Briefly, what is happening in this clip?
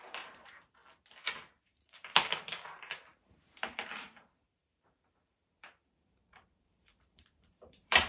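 A kitten batting a small string-tied toy across a hardwood floor: spells of rapid clattering and knocking with pauses between them.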